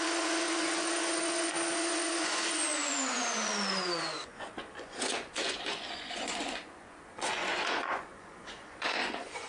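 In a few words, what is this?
router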